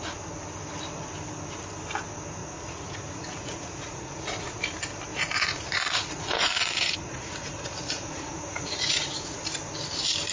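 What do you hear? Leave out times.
Plastic cling film crinkling as it is unrolled over a slab of dough.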